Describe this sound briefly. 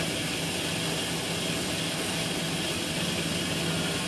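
Metal-cutting band saw running and sawing through a round metal bar: a steady motor hum under the blade's continuous cutting noise.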